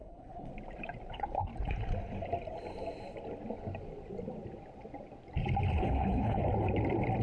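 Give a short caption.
Scuba divers' regulator breathing heard underwater.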